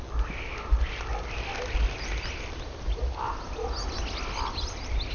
Suchy Las, road surrounding the landfill site - sparrow meeting
came across a bush with hundreds of sparrows seating and chirpping away on it. they moment they noticed me they went silent. only a few squeaks where to hear and gurgle of ravens reverberated in the forest.